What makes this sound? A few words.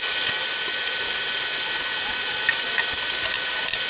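phyllo pastry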